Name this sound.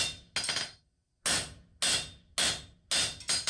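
hammer on anvil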